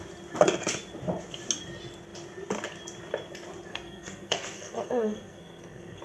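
Scattered light clinks and knocks of a drinking glass and spoon, with brief voices about half a second in and again near the end, over a faint steady hum.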